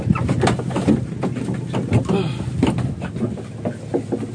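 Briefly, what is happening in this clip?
Irregular light knocks and taps on a small wooden fishing boat, with water slapping at the hull, over a steady low hum.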